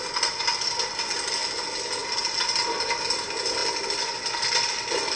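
Idle hum of Novastar's 'Phoenix Pyre' fire-sword lightsaber sound font: a steady hiss-like hum with a faint tone underneath, full of small crackling clicks like fire.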